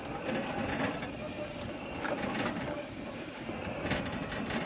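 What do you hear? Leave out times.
Electric E-Z-GO golf cart driving over rough grass.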